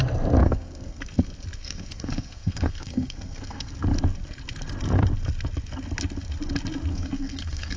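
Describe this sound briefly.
Underwater sound picked up through an action camera's waterproof housing while a spearfisher swims: a continuous low rumble of water movement with many small clicks and knocks.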